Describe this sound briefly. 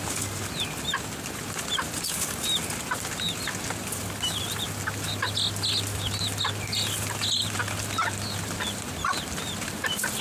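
Chickens on the move: many short, high chirps from the chicks and clucking from the hens, going on throughout.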